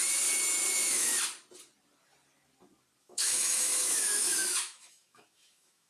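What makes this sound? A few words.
drill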